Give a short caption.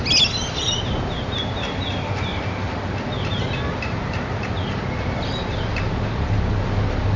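Rainbow lorikeets chirping.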